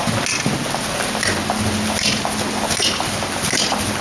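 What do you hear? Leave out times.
Young horse trotting under a rider on arena sand.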